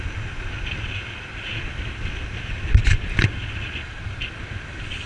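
Steady rolling and wind noise of a pack of inline speed skaters moving over asphalt, with two sharp knocks about two and a half seconds in, half a second apart.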